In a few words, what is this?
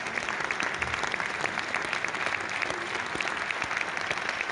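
applause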